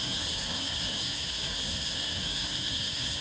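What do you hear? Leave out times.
Gentle surf breaking steadily on a sandy beach, a constant wash with a steady high hiss over it.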